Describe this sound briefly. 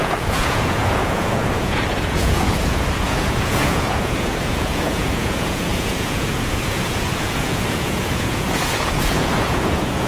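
Storm over open sea: a loud, steady rush of wind, waves and heavy rain, swelling now and then into brief surges of hiss.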